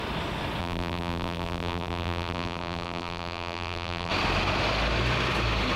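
Road traffic: a motor vehicle passing on a nearby street, a low rumble with hiss that swells through the second half and starts to fade near the end.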